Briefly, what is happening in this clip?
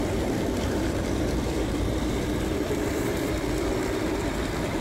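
Märklin Z-scale Class 194 'Crocodile' electric model locomotive running with its freight train: a steady whirring rumble of the small motor and wheels on the track.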